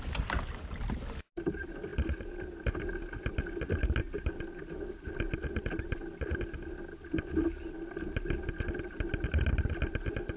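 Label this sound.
wind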